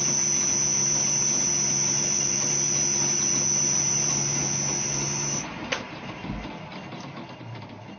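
Three-phase milling machine on a frequency drive, spinning a grinding wheel: a steady high whine over a low hum. A little over halfway through the drive is switched off, a click follows, and the sound fades gradually as the spindle coasts down.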